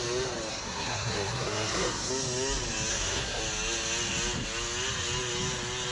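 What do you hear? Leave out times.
Snowmobile engine running hard at high revs, its pitch wavering quickly up and down throughout, with a couple of brief dips.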